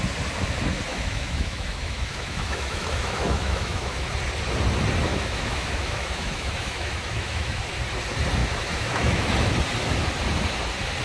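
Sea surf breaking and washing against shoreline boulders, a steady rushing wash, with wind rumbling on the microphone.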